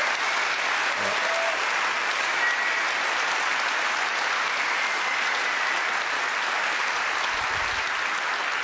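A large audience applauding, a steady, sustained clapping.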